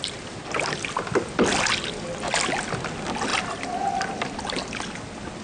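Gondola oar stroking through canal water: irregular small splashes, drips and gurgles of water off the blade, the loudest splash about one and a half seconds in.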